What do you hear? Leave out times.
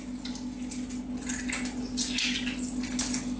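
A lemon squeezed by hand, its juice dripping and spattering onto aluminium foil in irregular small wet ticks, over a steady low hum.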